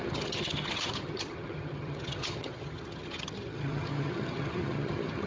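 Clear plastic sheeting on the pages of a curtain-fabric sample book crinkling as a page is turned by hand: a cluster of crackles about half a second in, then two single crackles about a second apart.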